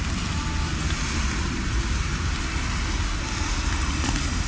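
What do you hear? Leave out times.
Steady road traffic noise, car tyres hissing on wet tarmac over a low rumble.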